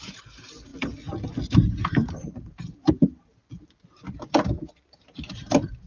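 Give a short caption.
Hands working among a wiring harness and its corrugated plastic conduit.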